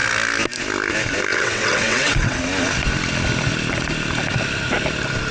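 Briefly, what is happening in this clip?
KTM 300 XC two-stroke dirt bike engine revving hard and falling off again and again as the rider works the throttle and gears, with knocks and rattles from the bike over rough ground.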